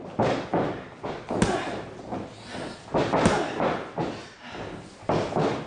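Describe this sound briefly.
Boxing gloves landing punches: a quick run of dull thuds.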